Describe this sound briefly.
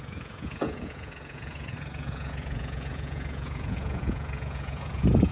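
Gravely Atlas JSV utility vehicle's engine idling steadily, with a few short thumps over it.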